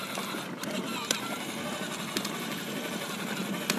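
Battery-powered Yamaha children's ride-on quad running slowly along a concrete sidewalk: a steady, quiet whir of its small electric motor and plastic wheels, with a few faint clicks.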